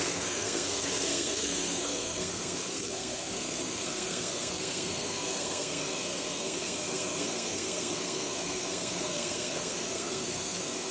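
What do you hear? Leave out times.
Shower water turned on and running steadily, a constant spray of water hiss.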